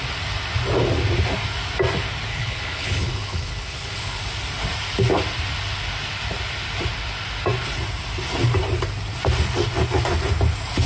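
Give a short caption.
Wooden spoon stirring cauliflower rice in a metal pot over a steady sizzle of frying. Short knocks and scrapes of the spoon against the pot come now and then.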